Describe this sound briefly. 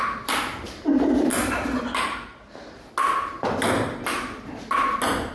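Table tennis rally.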